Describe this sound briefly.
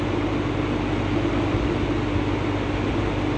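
Late-1950s Sears Homart 20-inch box fan running steadily on high speed: an even rush of air over a low motor hum and a steady mid-pitched tone. The motor runs quietly, with no buzz or grinding, its windings freshly varnished.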